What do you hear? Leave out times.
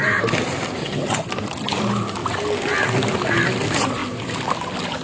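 Fish rising to feed on puffed rice at the water surface: many small plops, smacks and splashes, faint.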